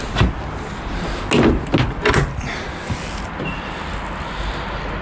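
A few sharp knocks, four in about two seconds, followed by a short rustle.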